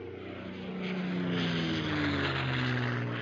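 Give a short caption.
Aircraft flying past.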